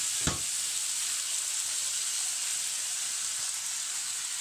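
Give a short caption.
Chicken leg quarters sizzling steadily in a nonstick double-sided grill pan over medium-high heat.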